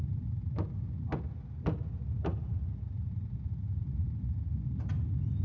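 Four knocks on a door, about half a second apart, over a steady low rumble, with one more faint knock near the end.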